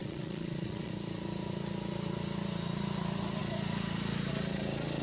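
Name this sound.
vehicle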